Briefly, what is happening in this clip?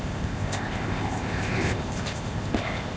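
Steady low hum of a vehicle engine running on the street.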